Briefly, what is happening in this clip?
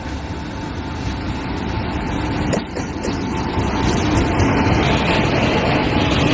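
An Indian Railways WAG-7 electric locomotive hauling a passenger train approaches and passes close by, its rumble of wheels on rail growing steadily louder until the locomotive is alongside.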